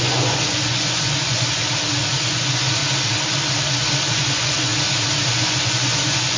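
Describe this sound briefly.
Chicken, potato and carrot cubes sizzling steadily in a wok on an induction hob, over a low steady hum.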